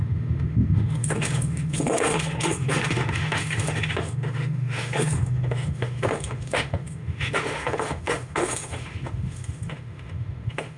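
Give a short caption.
A small plastic cat toy ball with a bell inside, jingling and rattling in irregular bursts as a kitten bats it and rolls it around a cardboard box.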